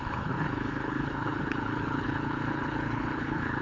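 Yezdi Adventure's single-cylinder engine running steadily at low trail speed, heard close up from the handlebars, with one brief click a little before halfway.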